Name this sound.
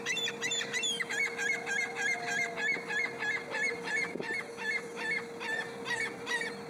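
gull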